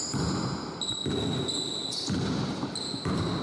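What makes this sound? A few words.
basketball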